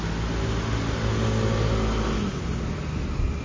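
A low, steady engine-like hum over a constant background rush; the hum's pitched part cuts out about two and a half seconds in, leaving the rush.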